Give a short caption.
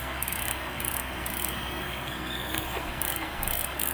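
Daiwa Regal LT1000D spinning reel being worked by hand.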